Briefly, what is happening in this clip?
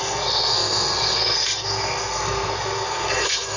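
A dense, steady outdoor hiss with bird chirps.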